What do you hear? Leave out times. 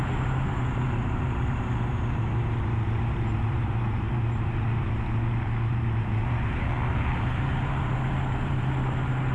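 Kitfox light aircraft's engine and propeller running steadily at low power while taxiing.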